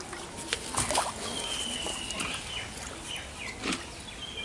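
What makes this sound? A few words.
bird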